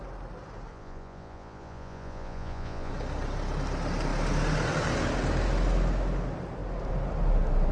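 A Chrysler 300 sedan driving slowly past and pulling up: tyre and engine noise swells to a peak about halfway through and fades, then a low engine rumble is loudest near the end.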